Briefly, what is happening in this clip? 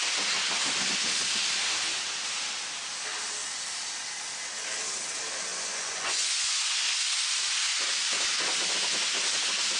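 Steam locomotive working a train away with a loud, steady hiss of escaping steam.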